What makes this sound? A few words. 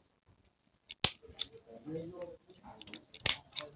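stapler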